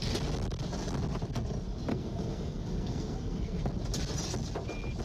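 Tsunami floodwater surging around parked cars: a steady, heavy rumble of rushing water and churning debris with scattered knocks and cracks. Two short high beeps sound near the end.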